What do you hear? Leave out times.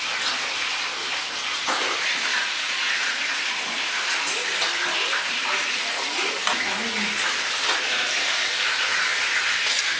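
Steady hissing kitchen noise while food is served, with a few short clinks of metal utensils against steel pots and dishes.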